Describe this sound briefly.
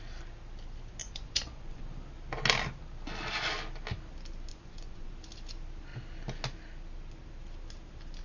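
Small metallic clicks and clinks from the steel levers of a Walsall Ace 7-lever safe lock as they are worked out of the lock case by hand.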